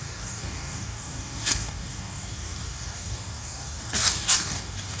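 Dry leaves rustling and crunching in two short loud bursts about four seconds in, as small macaques scramble over them, after a single sharp click earlier on. Under it runs a steady outdoor hum with a faint high whine.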